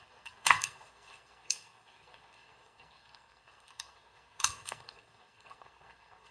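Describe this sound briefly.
Scattered small clicks and taps of metal brake parts being handled and fitted by hand at a 2003 Audi A4's brake caliper.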